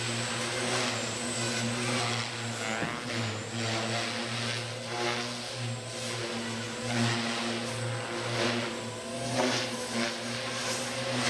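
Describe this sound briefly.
JR Forza 450 electric RC helicopter flying 3D aerobatics: the motor and rotor whine rises and falls in pitch with the manoeuvres, along with the whoosh of the blades. It echoes in a large hall.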